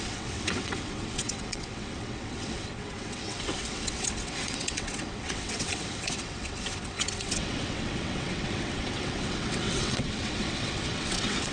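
Small plastic clicks, taps and rustles from wiring-harness connectors and cables being handled under a car's dashboard, with one sharper click about nine and a half seconds in, over a steady low hum.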